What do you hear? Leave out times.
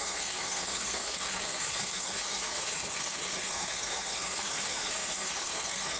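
Steady rushing of a waterfall: an even hiss that does not change.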